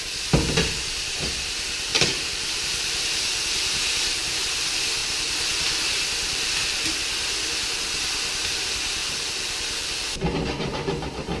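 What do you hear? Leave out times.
Stir-fry sizzling in a hot pan.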